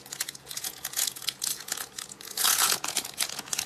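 Foil trading-card booster pack being torn open by hand, its wrapper crackling, with one louder, longer rip about three seconds in.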